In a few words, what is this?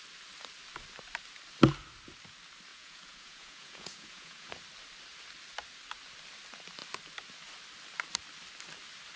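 rain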